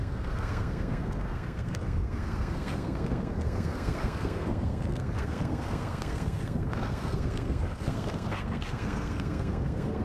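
Loud wind buffeting the microphone over water rushing and splashing along the hull of a sailboat under sail in choppy water, steady throughout with no engine.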